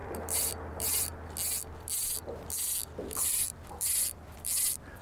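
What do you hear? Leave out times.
Fly line being stripped in by hand through the rod guides.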